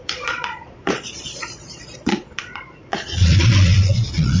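A few light clicks, then a plastic stylus scratching and rubbing across the pressure-sensitive screen of an LCD writing tablet from about three seconds in.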